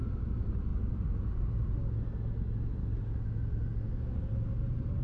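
Motorcycle engine running steadily with road noise while riding: a constant low drone that does not rise or fall.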